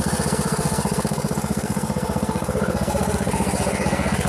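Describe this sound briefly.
Wisconsin air-cooled single-cylinder engine of a 1948 Gibson Model D tractor, running steadily.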